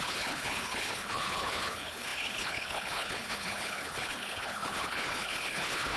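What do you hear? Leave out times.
Flat chisel cutting a wooden blank spinning on a 350-watt mini wood lathe: a loud, rough scraping hiss over the lathe's motor, rising and falling as the tool bites into the wood.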